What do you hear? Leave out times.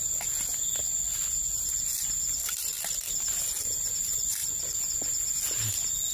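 Steady high-pitched insect trill from the surrounding field.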